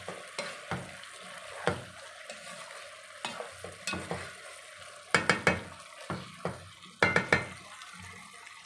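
White plastic ladle stirring a thick cooked vegetable curry in a coated pot, with soft scraping and light knocks against the pot. Sharper knocks come in a quick cluster a little past halfway and again about two seconds later.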